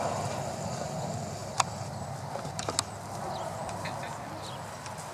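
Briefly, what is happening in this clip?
Horses walking on soft dirt and grass.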